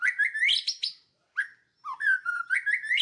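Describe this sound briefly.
White-rumped shama singing: loud, varied whistled phrases, several sweeping steeply upward, delivered in three bursts with short breaks between them.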